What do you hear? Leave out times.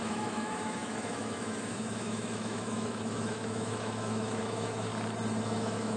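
Logosol B751 Pro band sawmill running steadily, its blade cutting lengthwise through a large spruce log.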